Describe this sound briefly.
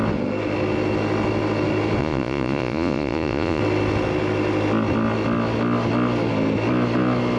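Honda CRF250R's single-cylinder four-stroke engine running as the dirt bike rides along, heard from the rider's chest.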